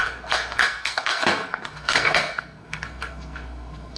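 Stiff plastic blister packaging crackling and snapping in quick, irregular clicks as a light-up stick is pulled out of it. The crackling stops a little under three seconds in.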